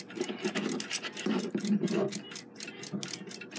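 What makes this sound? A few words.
clock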